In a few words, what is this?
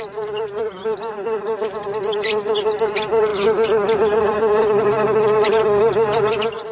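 fly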